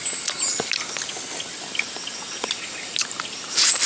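Boiled corn on the cob being bitten and chewed: scattered wet smacks and clicks of teeth on kernels, with a quick cluster of louder bites about three and a half seconds in.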